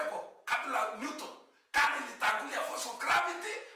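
Speech only: a man preaching in loud, forceful phrases with short pauses between them.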